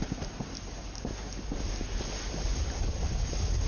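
Snowboard sliding over packed snow with scattered crunching clicks, while low wind rumble on the microphone builds steadily as the board picks up speed.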